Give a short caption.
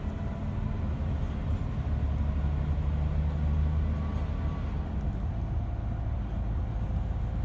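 The diesel engine of a Scania N94UD OmniDekka double-decker bus, heard from inside the saloon.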